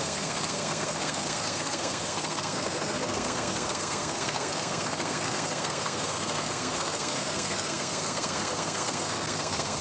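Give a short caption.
ACE ACT 60 combine harvester running steadily while cutting a standing grain crop: a dense, even machine noise from the engine, reel and cutting and threshing gear.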